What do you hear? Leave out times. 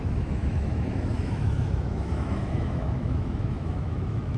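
Steady city street ambience of road traffic running past, with a few passing vehicles swelling and fading.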